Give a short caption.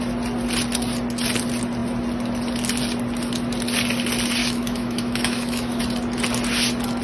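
Aluminium highlighting foils crinkling and rustling in quick, irregular bursts as they are handled and folded against the hair, over a steady low hum.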